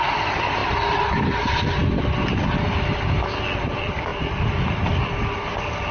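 Traffic on a nearby road: a steady rumble of passing vehicles, with footsteps on the railway track's ballast.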